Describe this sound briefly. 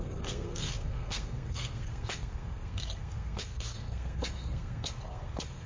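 A woven coconut-leaf roof panel being carried and shifted on foot.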